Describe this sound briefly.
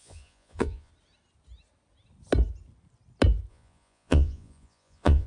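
A steel spade chopping down into firm soil and turf while a hole is dug for a fence stay.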